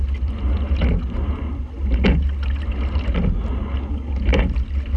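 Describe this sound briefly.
Quad scull being rowed, heard from a camera in the boat.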